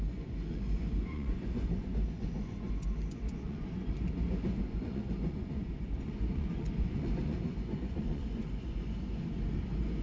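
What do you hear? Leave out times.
Freight cars, covered hoppers and tank cars, rolling past: a steady heavy rumble of steel wheels on rail, with occasional sharp clicks.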